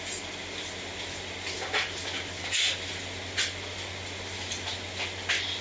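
A few scattered sharp clicks and knocks of plastic car-bumper parts being handled and fitted, the loudest about two and a half seconds in, over a steady low hum.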